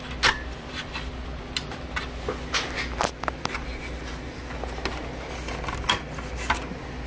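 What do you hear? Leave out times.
Scattered clicks and taps of a Macintosh Performa 475 logic board being pressed and slid into its plastic case, the board not seating easily.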